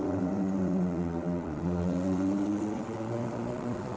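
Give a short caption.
Road traffic.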